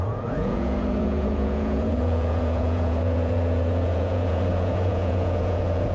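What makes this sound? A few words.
jet boat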